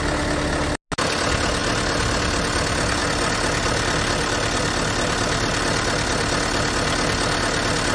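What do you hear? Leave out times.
Scania R580's V8 diesel idling steadily, heard close to the engine and chassis.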